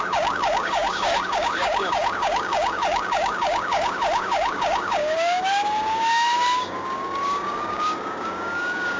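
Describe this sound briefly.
Emergency vehicle siren on an emergency run, heard from inside the vehicle over engine and road hum.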